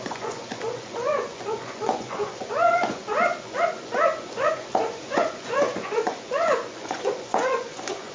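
Newborn puppy crying in short, high, rising-and-falling squeaks, about two a second, starting about a second in. Under them are the soft clicks of the mother dog licking the pup.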